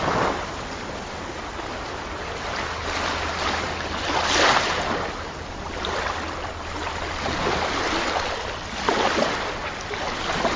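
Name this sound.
waves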